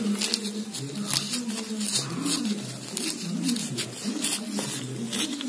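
Sandpaper rubbed by hand against a rough concrete wall: short, irregular scraping strokes, about one or two a second. Under them runs a low voice-like sound whose pitch rises and falls.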